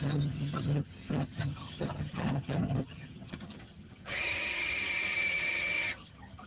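Several knocks and thumps of objects being handled and set down, then a power drill running in a steady whine for about two seconds, stopping briefly and starting again near the end.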